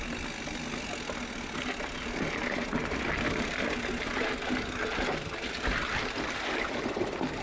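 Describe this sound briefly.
Mountain bike riding over a dirt trail: tyres rolling with scattered knocks and rattles.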